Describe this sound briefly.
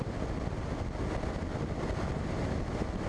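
Bass boat running at speed on a lake: a steady, loud rush of wind on the microphone over the outboard motor running underneath.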